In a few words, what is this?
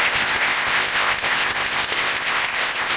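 audience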